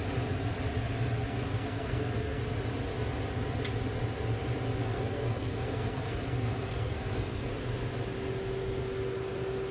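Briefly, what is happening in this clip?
Commercial drum coffee roaster running: a steady hum of its fans and motors with a constant mid-pitched tone, while the cooling tray's stirring arms turn the freshly roasted beans.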